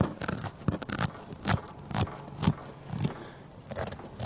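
A fingernail scratching and clicking across a gar's hard, armor-like ganoid scales, right at the microphone: a run of sharp, irregular clicks and scrapes.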